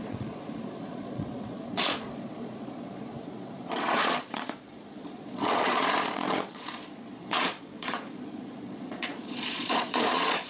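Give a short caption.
Sharp, irregular clicks and taps as a Bengal cat paws at a small black ball-shaped electric fan, over a steady hum.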